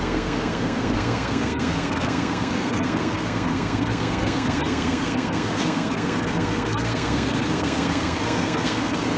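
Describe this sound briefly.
An engine runs steadily.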